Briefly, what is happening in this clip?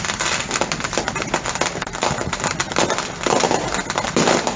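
Fireworks popping and crackling, a stream of irregular sharp pops.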